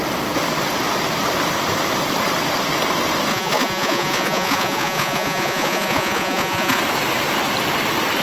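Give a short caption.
Shallow mountain stream rushing and splashing over rocks and small riffles, a steady, even rush of water.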